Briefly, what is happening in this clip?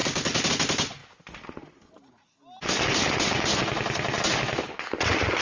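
Automatic rifle fire at close range: a long run of rapid shots.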